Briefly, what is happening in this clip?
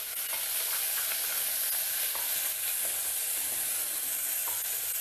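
Sliced onions sizzling loudly in hot oil in an open aluminium pressure cooker, a steady frying hiss from the moment they hit the oil. A wooden spatula stirring them gives a few faint knocks and scrapes.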